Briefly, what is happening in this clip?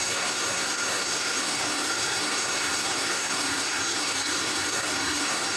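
Diesel injection pump test stand running a VE rotary injection pump through PowerJet Stage 2 injectors: a steady mechanical whine and hum.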